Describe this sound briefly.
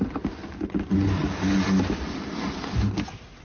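Plastic packaging crinkling, rustling and tearing as a new RC truck is unpacked from its box.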